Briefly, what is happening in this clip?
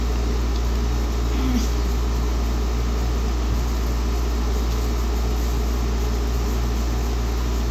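Steady low hum and hiss of a small room's background noise, like a fan or air conditioner, unchanging throughout, with a few faint clicks.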